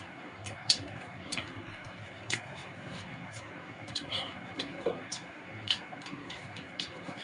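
Close-miked chewing of roast chicken, with soft wet mouth clicks and smacks scattered irregularly, about a dozen in all.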